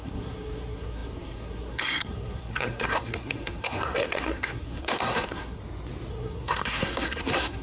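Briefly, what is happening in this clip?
Groups of light clicks, taps and scrapes as small cosmetic jars are handled and their screw-top lids are gripped and turned, over a steady low background hum.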